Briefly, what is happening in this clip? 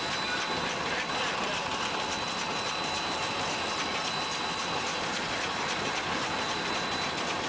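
Cab noise of the Shay No. 9 geared steam locomotive under way.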